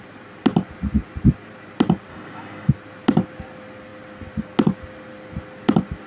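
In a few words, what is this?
computer mouse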